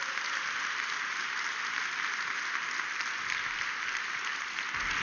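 Large theatre audience applauding steadily, a dense, even clapping that holds the same level throughout.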